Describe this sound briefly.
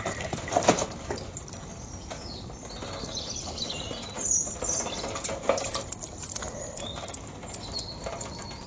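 Month-old Indian Runner ducklings splashing and dabbling in a shallow tray of water, with high peeping chirps now and then and scattered sharp taps.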